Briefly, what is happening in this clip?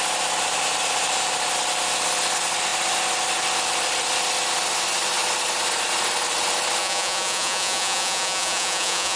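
Diesel engine of an MJ700D portable horizontal band sawmill running steadily and driving the band saw blade, with a steady high hiss over the engine note.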